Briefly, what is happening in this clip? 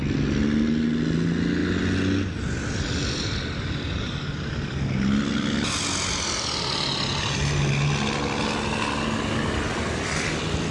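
Heavy diesel construction machinery running.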